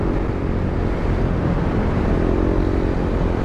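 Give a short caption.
Motorcycle engine running at a steady cruise over a steady low rumble.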